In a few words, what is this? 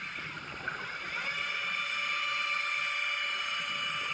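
submarine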